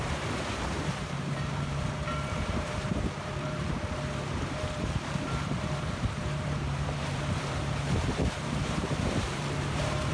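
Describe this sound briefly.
Bell buoy's bell ringing at irregular intervals, its clappers struck as the buoy rocks in the swell.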